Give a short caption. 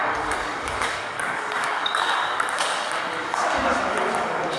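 Table tennis ball clicking off bats and the table in quick, irregular strings of rallies, with pauses between points.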